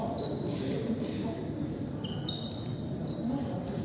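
Basketball bouncing on a gym's hardwood floor, with a few short high sneaker squeaks, once about half a second in and twice about two and a half seconds in, and voices echoing in the large hall.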